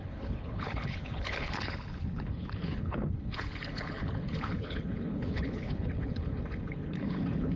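Wind buffeting the microphone and water sloshing against a kayak hull on open sea, with a few sharp knocks about a half, one and a half and two and a half seconds in.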